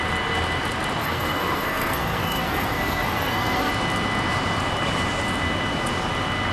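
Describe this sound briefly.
Warning bells of a Dutch automatic half-barrier level crossing ringing steadily as high, even tones while the crossing is closed, over a steady background hiss.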